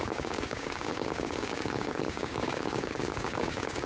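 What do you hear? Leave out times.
Heavy rain falling steadily, a dense spray of drops striking nearby surfaces.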